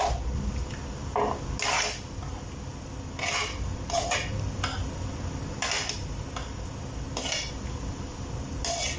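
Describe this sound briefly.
Metal tongs clinking and scraping against a wok and a ceramic bowl in short, irregular strokes while vegetables are lifted out of broth.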